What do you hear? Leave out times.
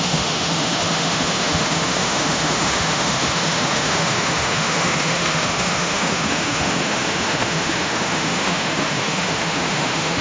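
Snowmelt creek rushing over rocks and forest floor.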